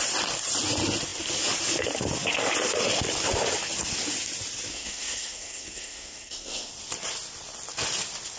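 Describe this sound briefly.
Footsteps and rustling through tall dry grass as a bundle of cut grass is carried through, brushing the stalks.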